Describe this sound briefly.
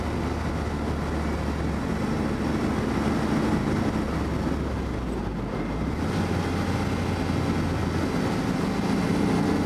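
Car engine and tyre noise heard from inside the cabin as the car laps a race track.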